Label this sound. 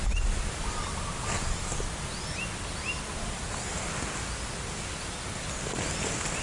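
bird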